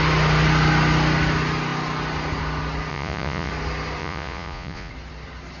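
An engine running at a steady pitch, loud at first and then fading away over the last few seconds.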